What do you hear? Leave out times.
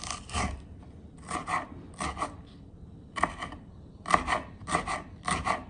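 Kitchen knife chopping a serrano chile on a wooden cutting board.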